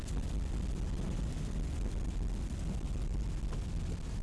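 Steady low rumble of a car driving on a wet, slushy road, heard from inside the cabin: tyre and road noise with engine hum.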